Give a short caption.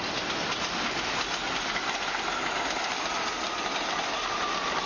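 R62A subway train passing at speed on the elevated track.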